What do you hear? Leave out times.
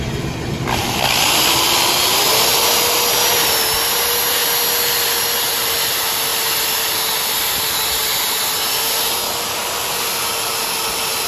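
Small electric rotary tool with a sanding disc spinning up and running steadily while sanding rust off a steel double-bit axe head.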